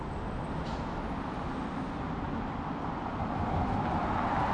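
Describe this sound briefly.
Steady road traffic on a busy multi-lane city street, a continuous noise of cars passing.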